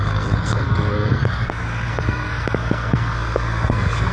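Tractor engine running steadily at a distance while pulling a cultivator through a field, a low hum. Scattered sharp clicks sound over it.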